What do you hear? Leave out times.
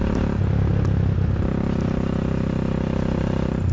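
Custom motorcycle's engine running at road speed, heard from on board. The note steps up and down several times as the rider works the throttle.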